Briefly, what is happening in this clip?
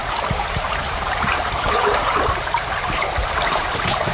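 Stream water trickling and flowing steadily, an even running-water wash with small irregular splashy flecks.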